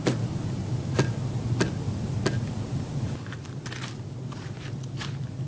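A few light clicks and taps of handling as a wooden flat bow is readied and an arrow nocked, over a faint steady low hum.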